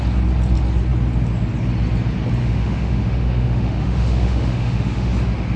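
Motor cruiser's engine running steadily at low speed as the boat passes, a low even hum.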